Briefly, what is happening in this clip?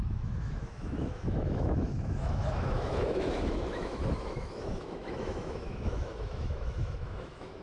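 Arrma Outcast 8S EXB RC truck driving through brush and over rough dirt: its electric motor and drivetrain run with a rattling, grinding clatter of tyres and chassis, over wind buffeting the microphone.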